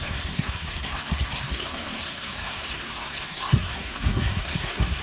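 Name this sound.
storm drain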